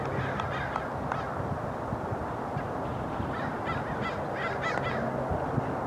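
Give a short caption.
Harsh, caw-like bird calls repeated several times over a steady low hum.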